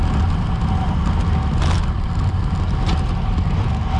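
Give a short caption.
Wind buffeting a bike-mounted camera's microphone at race speed: a steady loud rush, with a thin steady whine and a few sharp clicks.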